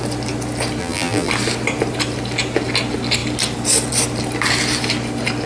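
A man chewing a mouthful of seasoned fried rice up close, with soft, scattered wet clicks and smacks of the mouth. A steady low hum runs underneath.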